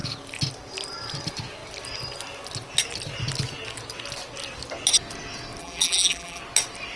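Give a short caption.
Metal spoon stirring raw chicken pieces in a thick yogurt and spice marinade in a ceramic bowl: soft scraping with a handful of sharp clinks of the spoon against the bowl.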